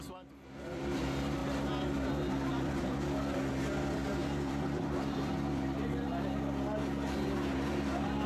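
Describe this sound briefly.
Several 125cc race motorcycle engines idling together on the starting grid, a steady drone with rises in pitch as riders blip the throttle.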